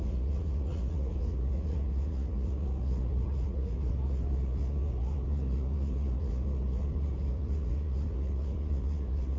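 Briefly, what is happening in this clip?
Paintbrush strokes scratching lightly on the bare wood of a small wooden birdhouse, over a steady low hum.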